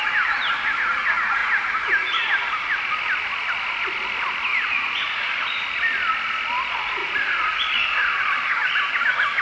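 A dense natural chorus of many small animals calling at once: quick falling chirps overlap without pause over a steady high hum.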